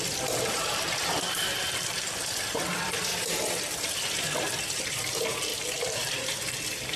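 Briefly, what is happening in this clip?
Whole climbing perch sizzling in oil in a frying pan, with a handful of sharp clinks and knocks as a metal pot is handled over a bowl to serve soup.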